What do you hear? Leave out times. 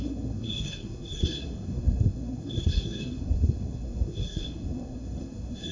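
Blue jay calling: a long series of short, high calls, many coming in quick pairs or threes, over a low background rumble.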